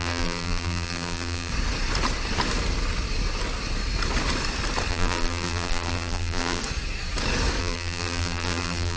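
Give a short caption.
Mountain bike descending a rough downhill trail at speed: a continuous, loud, rushing rumble of tyres on dirt and rock, with chain and suspension rattling over the bumps and wind noise on the bike-mounted or helmet camera's microphone.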